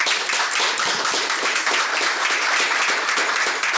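Applause: a small group of people clapping steadily.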